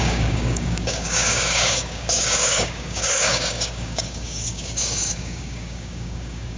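A few short scraping and rustling sounds of a paper cup with a cardboard sleeve being handled and slid on a desktop, ending a little after halfway. A low steady room hum runs underneath.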